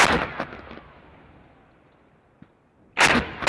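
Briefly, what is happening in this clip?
CBU-105 cluster bomb submunitions detonating over and among target tanks.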